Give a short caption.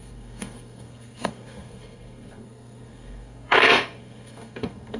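Handling sounds from a gas-spring monitor wall-mount arm being swung with a monitor on it.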